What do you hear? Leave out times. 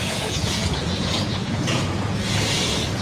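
Buffalo being hand-milked.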